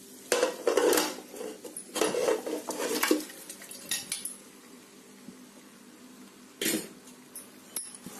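Metal kitchenware clattering: a steel bowl and utensil knock and scrape against an aluminium pressure cooker as marinated chicken pieces are tipped in, in several separate bursts of clanks and scrapes.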